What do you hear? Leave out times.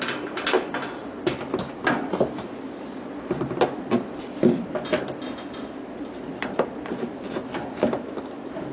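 Irregular clicks, knocks and plastic rattles as a Whirlpool Cabrio top-loader's suspension rod is worked loose from its mounting with a wooden stick. A low steady hum runs underneath.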